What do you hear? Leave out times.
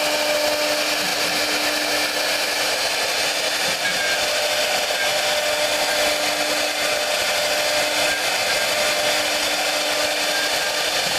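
Three-spindle CNC wood router with one spindle running at high speed, its bit routing scroll-pattern grooves into a wooden board. It gives a loud, steady whir and cutting hiss, with a low tone and a higher one that come and go.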